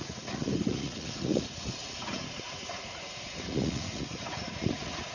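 Steam locomotive moving slowly past, with irregular low whooshing puffs about every half second to second.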